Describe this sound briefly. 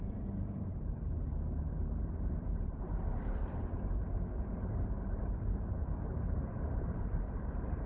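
A car driving along a road.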